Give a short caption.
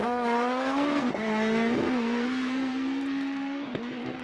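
Mk2 Ford Escort rally car's engine at full throttle, accelerating away from a junction and climbing through several upshifts, each gear change a short drop in revs with a sharp crack.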